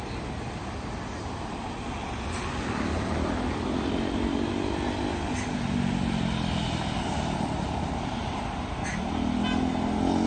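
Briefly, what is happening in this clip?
Road traffic circling a cobbled roundabout: cars, buses and motorbikes passing, engines rising and falling in pitch as they accelerate by.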